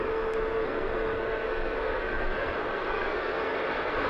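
Jet airliner engines running steadily, a constant whine over an even rush, with a second, higher whine coming in about one and a half seconds in; the aircraft is a Boeing 737 MAX 8 with CFM LEAP-1B engines.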